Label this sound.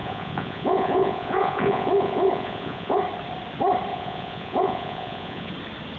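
animal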